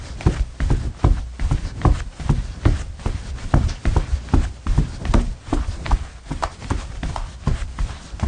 Carpet Dress Shoes
Dress shoes making various noises on a carpet. Recorded using a Sennheiser MKH-50 and a Gyraf G9 preamp.
shuffling, walk